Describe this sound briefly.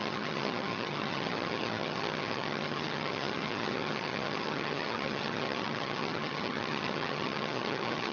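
Heidelberg SORMZ two-colour sheet-fed offset printing press running steadily, a continuous dense mechanical noise with no pauses.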